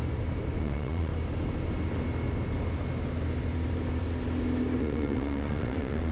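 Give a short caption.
Linhai 300 4x4 quad's engine running steadily under way on a dirt and gravel road.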